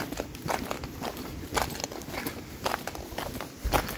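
Footsteps of a person walking at a steady pace on a concrete sidewalk, about two steps a second, with a louder low thump just before the end.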